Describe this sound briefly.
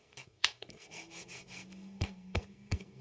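Hands rubbing and pressing on skin and clothing close to the microphone, with a run of sharp clicks and taps, about seven in all.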